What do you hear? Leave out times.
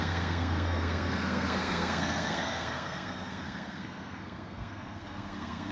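Northern Class 156 diesel multiple unit pulling away under power.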